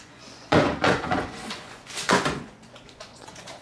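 Two clunks about a second and a half apart, with lighter knocks and rattles between and after, as a foil-covered baking pan and containers are shifted about on refrigerator shelves.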